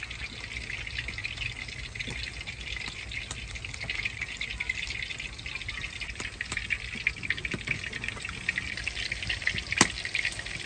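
Hot oil sizzling in a frying pan, a steady fine crackle with many small pops, and one sharper click about nine and a half seconds in.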